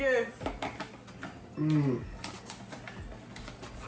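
Irregular crisp clicks and crackles of Pringles potato crisps, with a voice briefly at the start and again about one and a half seconds in.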